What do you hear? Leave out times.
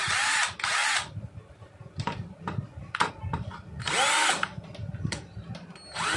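Freshly restored XVNT 12 V cordless drill's small motor run on the trigger again and again, whining up to speed and winding down with each pull.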